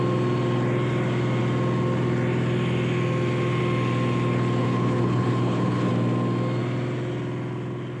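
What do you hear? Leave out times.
John Deere 5105 tractor's three-cylinder diesel engine running steadily under load, pulling a two-bottom mouldboard plough through soil.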